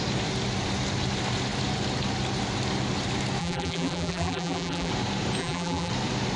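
River cruise ship's engines running with a steady low hum under an even rushing hiss as the ship comes alongside the pier to moor.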